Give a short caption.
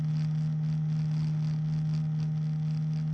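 Powered hang glider's engine running steadily at one constant pitch while the glider climbs, with wind rushing over the microphone.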